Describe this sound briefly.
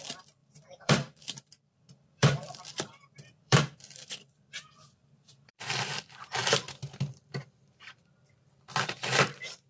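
Cleaver chopping tomato, cabbage and onion on a cutting board.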